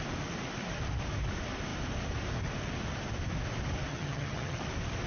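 Small waterfall and stream rushing steadily over rocks, with wind buffeting the microphone in low, uneven gusts.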